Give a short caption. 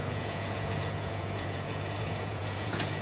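Heavy stone dizi pots knocking against a steel counter and each other as they are picked up and set down in rows, in several quick clusters of knocks. A steady low machine hum runs under most of it.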